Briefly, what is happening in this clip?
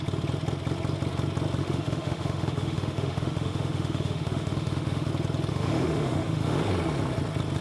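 Honda CA160's parallel-twin engine idling steadily just after starting, on its first run after its stuck clutch was replaced.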